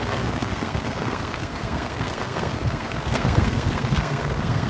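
Wind buffeting the microphone in an uneven low rumble over a steady hiss of rain, with a few faint ticks.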